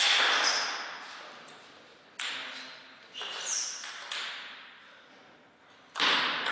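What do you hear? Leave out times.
Table tennis ball clicking back and forth between bats and table in several short rallies, each a quick train of sharp ticks, with quieter pauses between points.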